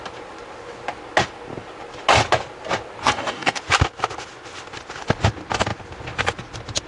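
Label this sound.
laptop cover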